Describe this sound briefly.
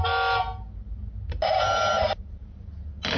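Glass marbles running through a wooden marble run.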